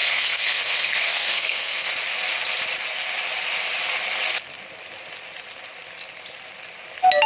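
Masala-coated potato pieces hitting hot oil in a deep-frying kadai: a loud sizzle that starts all at once, then about four and a half seconds in settles to a quieter, steady sizzle with small crackles. A brief ringing knock near the end.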